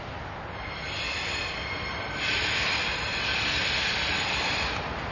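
Freight train coming in on the rails, its wheels giving a high-pitched hiss: a short stretch about a second in, then a longer, louder one from about two seconds until near the end, over a low steady rumble.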